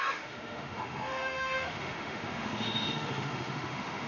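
A vehicle horn honks once, about a second in, a steady held tone lasting just under a second, over continuous street traffic noise.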